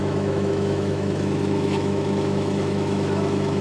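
Steady mechanical drone of a hydraulically powered crude-tank sludge-cleaning robot's machinery running, an even engine-like hum with a few constant tones.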